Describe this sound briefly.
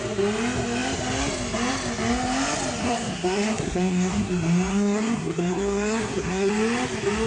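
Red BMW E30 3 Series revving hard in a burnout.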